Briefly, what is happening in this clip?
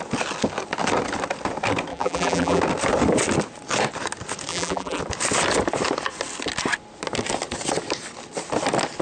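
Toy packaging torn open by hand along the box's perforated dotted line, with continuous crinkling and crackling of the cardboard and plastic insert.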